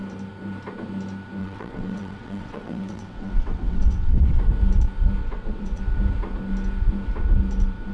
Strekkerweg, Amsterdam, Nederland - Wasted Sound Construction site
Noord-Holland, Nederland